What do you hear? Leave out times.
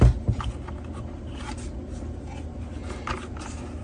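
Handling of a Stihl TS 700/800 cut-off saw's body and parts on a workbench: scattered knocks, clicks and scrapes of plastic and metal.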